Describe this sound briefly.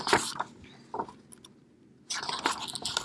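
Pages of a hardcover picture book being turned by hand.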